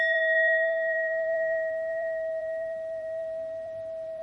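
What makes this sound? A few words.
singing bowl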